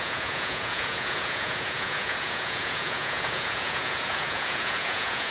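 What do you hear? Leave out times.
Heavy rain pouring steadily onto a street in a thunderstorm.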